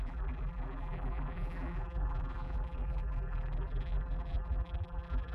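Steady low engine rumble of nearby motor vehicles, like a truck idling.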